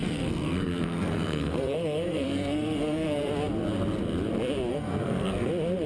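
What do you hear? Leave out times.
Yamaha YZ250 two-stroke single-cylinder engine running hard under race load, its pitch swinging up and down over and over as the throttle is worked, heard close up from the rider's helmet camera.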